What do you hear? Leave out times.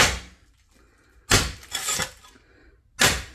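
Ice breaker stabbing down again and again into an LG Nexus smartphone, breaking its glass and casing.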